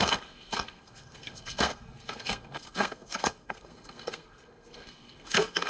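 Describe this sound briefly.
Knife cutting raw octopus into sections in a disposable aluminium foil tray: about eight sharp, irregular taps and knocks as the blade and pieces strike the foil tray.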